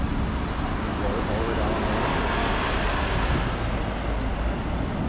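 Road traffic: cars driving through a city intersection over a steady low rumble, with one vehicle passing close and rising then fading about one and a half to three and a half seconds in.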